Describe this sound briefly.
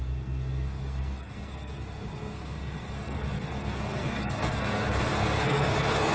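Single-car diesel railcar of the Mizushima Rinkai Railway approaching and passing close by.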